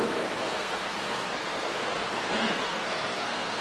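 Steady, even hiss of background noise with no clear pitch.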